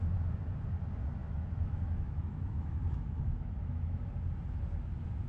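Steady low rumble of a moving car heard from inside the cabin: engine and road noise.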